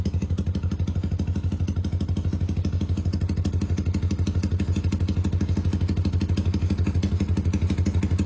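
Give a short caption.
Yamaha Y15ZR's stock 150 cc single-cylinder engine running at a steady idle through a Red Leo 32 mm open (unbaffled) exhaust, a loud, deep note.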